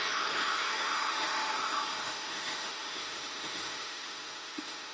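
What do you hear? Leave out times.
Electric hand mixer running steadily with a whine, its beaters whipping egg whites in a bowl toward soft peaks.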